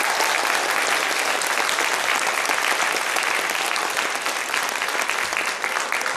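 Audience applauding: a dense, steady patter of clapping, easing off slightly toward the end.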